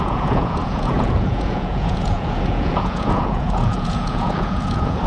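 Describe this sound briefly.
Wind rushing over the microphone of a camera on a moving bicycle, over a steady low rumble of the ride.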